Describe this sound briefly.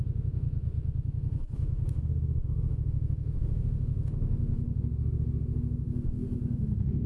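Yamaha MT-07 parallel-twin engine running steadily at a standstill.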